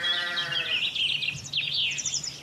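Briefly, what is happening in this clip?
Farmyard ambience: many small birds chirping busily and continuously.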